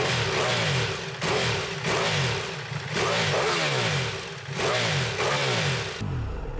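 Ducati Multistrada V4S's 1158 cc V4 engine revved from idle through an Akrapovic silencer, about five blips, each rising sharply and falling back toward idle. Near the end the sound turns duller and deeper.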